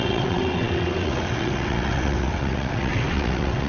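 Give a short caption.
Busy road traffic passing close by: motorcycles, cars and minibuses with their engines running, a steady rumble and road noise.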